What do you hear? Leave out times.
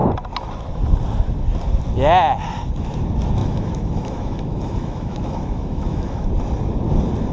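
Inline-skate wheels rolling fast on asphalt under a steady rush of wind on the microphone, with a few clicks from the skating strides.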